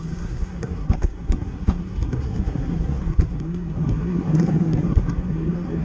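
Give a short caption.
Steady rush of wind and rolling noise from a road bicycle moving at racing speed in a criterium, heard from a camera riding with the pack.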